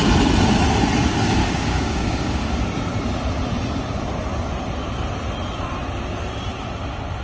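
Freight train of autorack cars rolling along the rails; the rolling noise fades steadily as the end of the train moves away.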